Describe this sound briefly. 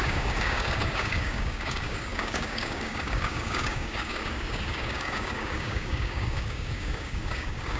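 Wind buffeting the microphone as a mountain bike rides fast down a dry dirt trail, with the tyres rolling over loose dirt and scattered clicks and rattles from the bike over the bumps.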